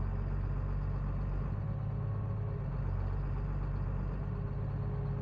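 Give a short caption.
Farm tractor's diesel engine running steadily, heard from inside the closed cab as it is driven, a continuous low drone.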